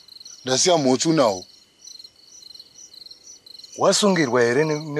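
Crickets chirping steadily, about four chirps a second, with a second thin, steady insect trill beneath. Two short lines of speech sound over them, about half a second in and again near the end.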